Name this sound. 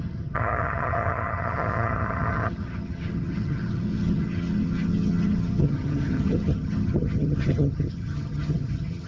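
turboprop airplane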